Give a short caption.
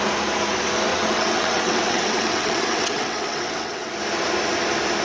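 Bullard Cutmaster 42 vertical turret lathe running: a steady mechanical whir from its drive and spinning table.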